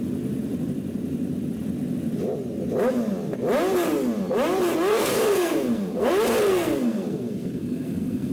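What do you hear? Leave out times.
1000 cc BMW superbike inline-four engines idling steadily, with the throttle blipped in short, sharp revs that rise and fall.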